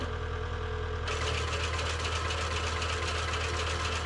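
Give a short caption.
Tracked skid steer's engine running steadily while the hydraulic sickle bar mower's cutter bar runs unloaded, its knives clattering rapidly.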